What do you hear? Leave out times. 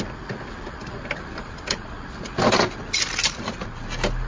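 Scattered small metallic clicks and knocks from hand tools and parts being worked inside a scrapped car's door panel.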